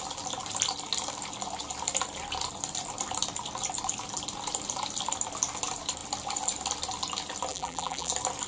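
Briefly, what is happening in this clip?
Hot-spring water pouring from a spout into a wooden outdoor bath tub, a steady, unbroken splashing.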